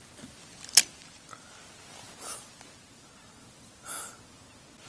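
Fishing rod and reel being handled while a marker weight is worked along the bottom: a few light clicks and one sharp click a little under a second in, with two short breaths close to the microphone later on.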